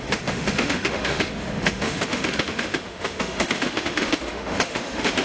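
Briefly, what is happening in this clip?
Mixed freight train cars rolling past close by: steel wheels clickety-clacking over the rail joints in a steady stream of knocks and rattles over a continuous rumble.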